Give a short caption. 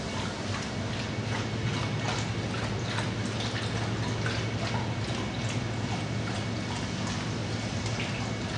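Dogs lapping and slurping watery food from metal basins: a dense, uneven run of wet clicks and splashes, over a steady low hum.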